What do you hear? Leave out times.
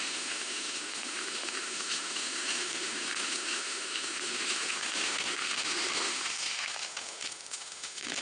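Small camp stove heating water in a metal mug: a steady hiss with some sizzling.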